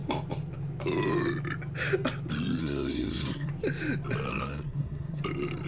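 A recording of burps played back over voice chat: a string of long belches, one after another, several of them sliding in pitch, over a steady low hum.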